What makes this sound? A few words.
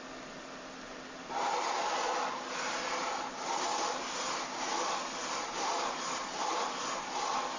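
chalkboard eraser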